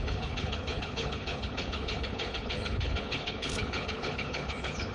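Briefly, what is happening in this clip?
Steam road engine working, its quick, even exhaust beats slowly growing louder as it approaches.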